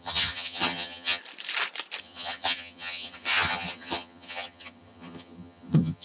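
Foil baseball card pack being torn open and crinkled by hand: a quick run of crinkles and tearing that lasts about four seconds. About five and a half seconds in there is one dull thump, the loudest sound.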